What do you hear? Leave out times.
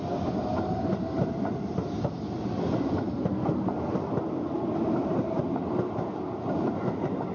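Keihan 2400-series electric train accelerating.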